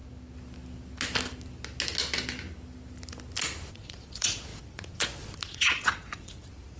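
A thin clear plastic slime tub crackling and clicking as fingers press and flex its sides, in a series of sharp crackles roughly a second apart, some in short clusters.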